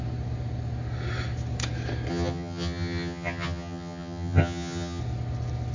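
Light clicks and rattles from handling a plastic spice jar of ground cumin, with one sharper snap about four seconds in as the cumin is shaken out into a palm. A steady low hum runs underneath.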